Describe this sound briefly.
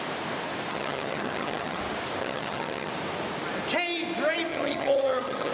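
Water pouring over a four-foot man-made dam in a cave, a steady rushing noise.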